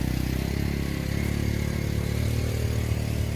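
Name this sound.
motorcycle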